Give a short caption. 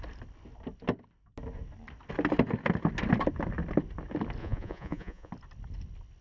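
Noise of a small fishing boat on open water: wind and water against the hull, with scattered knocks and rattles.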